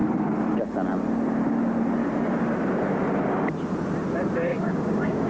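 A steady engine drone over outdoor noise, its low hum fading about two seconds in.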